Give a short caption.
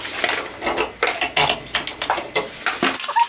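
AAA battery blister pack, card and plastic, crinkling and tearing as the batteries are pried out.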